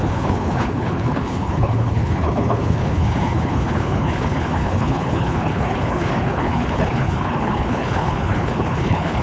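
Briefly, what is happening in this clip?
Caterpillar 352F hydraulic excavator's diesel engine running under load, a steady heavy mechanical rumble.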